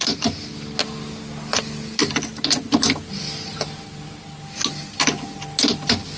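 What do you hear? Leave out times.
A tap being turned by hand with a tap wrench, threading a drilled hole for a drawbar: irregular sharp metallic clicks and ticks, some in quick pairs, over a faint low steady hum.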